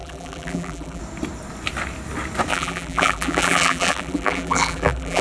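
Knocks, clicks and scraping as a large metal cooking pot is lifted off its stand over a wood fire and set down on the ground, with shuffling steps. The handling starts about two and a half seconds in; before that only a low, quiet background.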